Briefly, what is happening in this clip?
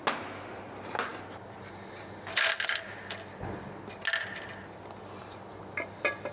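Metal engine parts clinking and scraping as camshaft bearing caps and bucket tappets from the straight-six cylinder head are handled and set down on a metal tray: irregular sharp clinks.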